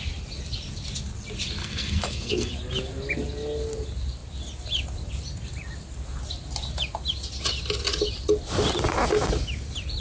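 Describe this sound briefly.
Ducklings peeping: many short, high chirps in small clusters.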